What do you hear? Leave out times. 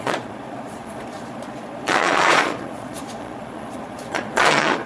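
Clanks and knocks of a breaker bar and socket straining on the flywheel nut of a small Briggs & Stratton engine, the engine and flywheel holder shifting on the stand.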